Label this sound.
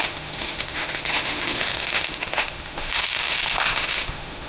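food handling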